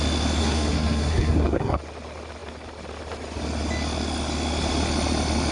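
Ruud AC condenser running, its compressor and condenser fan giving a steady low hum and rush of air. The level drops suddenly about one and a half seconds in and builds back over the next second and a half.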